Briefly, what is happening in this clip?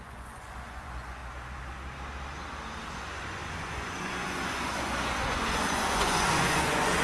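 A vehicle passing by.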